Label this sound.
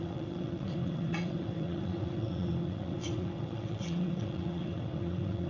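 kitchen utensils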